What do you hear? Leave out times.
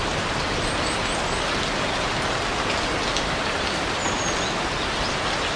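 Steady rain falling, an even hiss with scattered individual drops ticking.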